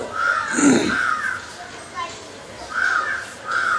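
Crow cawing: four short caws in two pairs, one pair about a second in and another near the end.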